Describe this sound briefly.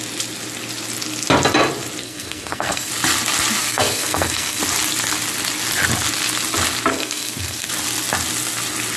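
Meat, onion and garlic sizzling in oil in a stainless steel frying pan.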